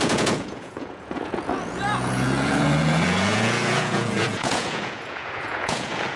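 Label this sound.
gunfire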